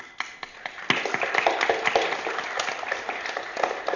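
Applause: many hands clapping quickly and irregularly, growing louder about a second in.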